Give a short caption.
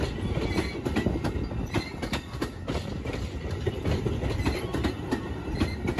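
Metra diesel commuter train pulling out.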